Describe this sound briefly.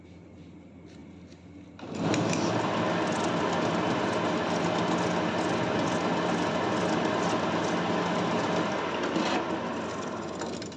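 Metal lathe running steadily while turning a small fibre part.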